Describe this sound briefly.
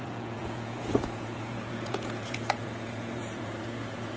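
Steady low hum of room noise, with a few faint light taps and rustles as a paper tag and card are handled and dropped into a cardboard box.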